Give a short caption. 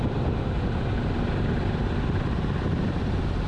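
A steady, deep rush of wind and engine noise from a moving motorcycle.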